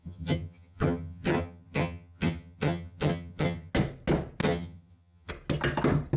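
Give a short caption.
Wooden baton striking the spine of a Condor Final Frontier knife, driving its Scandi-ground blade down through a stick of very dry hardwood to split kindling.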